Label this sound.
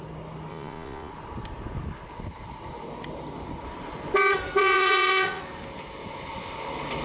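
car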